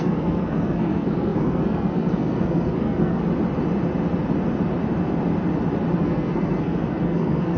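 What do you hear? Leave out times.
Cabin noise of a Boeing 737 airliner in cruise flight, heard from inside the cabin: a steady rush of air and engine noise with a constant low hum underneath.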